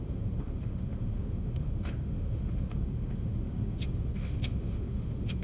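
Steady low rumble of an idling car heard inside the cabin, with a few faint mouth clicks and lip smacks as a man drinks soda and tastes it.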